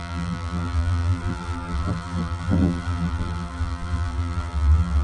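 Swamp buggy's engine running steadily, hooked to a tow strap to pull a stuck pickup from mud, with a steady whine over a low drone and a few short knocks about halfway through.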